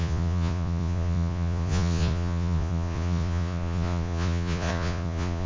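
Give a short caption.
Metal spatula scraping and clicking on a steel flat-top griddle as sausage slices are turned and scooped, over a steady low kitchen rumble.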